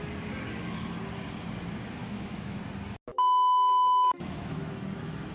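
Steady passing road traffic of cars and motorbikes. About two and a half seconds in, the sound drops out suddenly and is replaced by a loud, steady TV colour-bars test-tone beep lasting about a second. Then the traffic noise resumes.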